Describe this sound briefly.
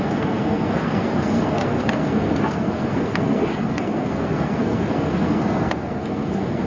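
Steady roar of jet airliner cabin noise on approach, engines and airflow heard from a window seat over the wing.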